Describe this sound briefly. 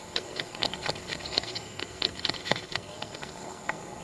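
Machete chopping lightly at a thin wooden stick on a wooden block.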